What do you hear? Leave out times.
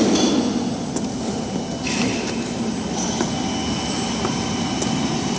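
Steady running noise of factory machinery.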